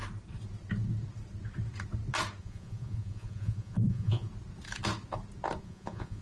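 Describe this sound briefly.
Kitchen utensils and cookware being handled: scattered knocks and clinks.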